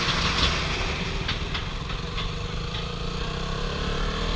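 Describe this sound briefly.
Motorcycle engine running while the bike is ridden along a road, with rushing wind and road noise on the camera's microphone.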